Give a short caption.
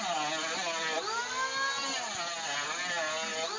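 Electric hand planer shaving a wooden board.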